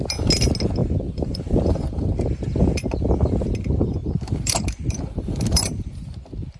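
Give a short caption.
Heavy steel chain rattling and clinking as it is wrapped and hooked around a log, with scattered sharp clinks.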